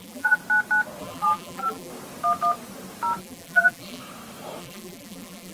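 iPhone Phone-app keypad sounding DTMF touch tones as nine digits are dialled: short two-tone beeps, three in quick succession, then singles and a pair. The tones spell out 9-9-9-7-5-1-1-0-3.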